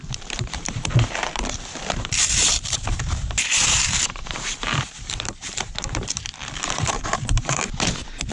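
Touring skis and ski boots crunching and scraping on crusty snow, with many irregular sharp clicks and two brief hissing scrapes about two and three and a half seconds in.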